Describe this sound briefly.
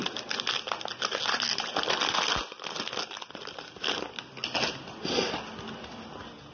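Plastic wrapper of a Donruss baseball card pack crinkling as it is handled and torn open.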